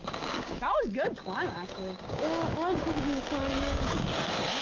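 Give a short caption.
Electric RC snowmobile's brushless motor whining as it is driven, revving up and down in short spurts again and again.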